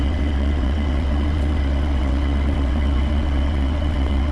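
Steady low hum of background noise, unchanging throughout, with faint constant higher tones over it.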